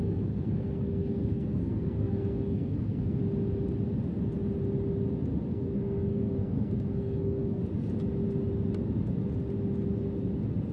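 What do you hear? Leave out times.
Airbus A320 cabin noise heard from a window seat over the wing: a steady rumble of engines and airflow.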